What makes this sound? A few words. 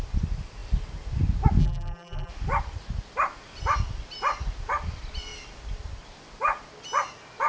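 dog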